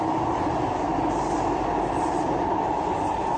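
Singapore MRT metro train running at speed through an underground tunnel, heard from inside the carriage: a loud, steady running noise with a steady hum.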